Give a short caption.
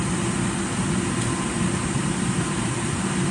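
Steady drone of a ventilation or air-conditioning system, with a low rush of moving air and a faint steady hum that does not change.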